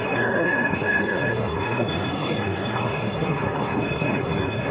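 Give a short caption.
Manitou and Pikes Peak cog-railway diesel railcar rolling slowly past close by: a steady mechanical running sound with a few high, steady whines over it.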